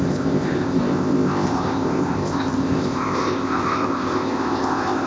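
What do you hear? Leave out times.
Brisca F1 stock cars' V8 engines racing, several at once, blending into a loud, steady, unbroken drone.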